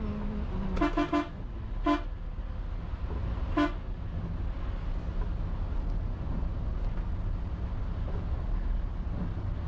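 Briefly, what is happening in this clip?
Coach horn tooting in short blasts.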